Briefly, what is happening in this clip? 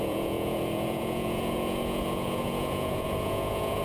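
International Harvester Scout II engine driven hard, heard from low at the front of the truck over a steady rush of wind and tyre noise.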